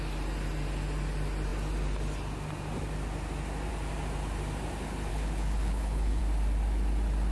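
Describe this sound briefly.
Box truck engine running as the truck drives through shallow floodwater, its tyres sending up a wash of splashing water.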